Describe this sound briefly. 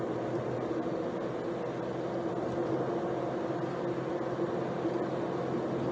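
Inside a moving car's cabin at cruising speed: a steady drone of engine and road noise.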